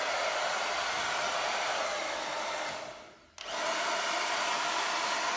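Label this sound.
hair dryer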